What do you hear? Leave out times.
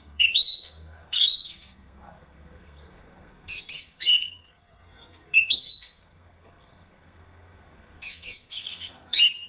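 Orange-headed thrush (anis merah) singing.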